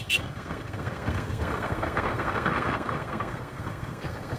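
Wind buffeting the microphone over the low rumble of a motorcycle on the move, with the last short horn toots right at the start.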